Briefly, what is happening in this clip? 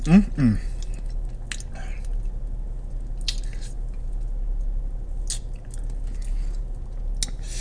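A man chewing a chicken wing with small wet mouth clicks and smacks.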